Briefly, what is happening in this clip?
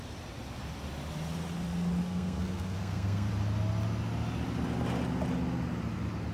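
Cars and an SUV passing close by on the road, one after another, over a steady low hum.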